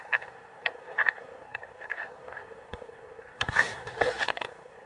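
A spinning fishing reel clicking in short, irregular runs while a big snapper pulls against the bent rod. About three and a half seconds in there is a louder rush of noise lasting about a second.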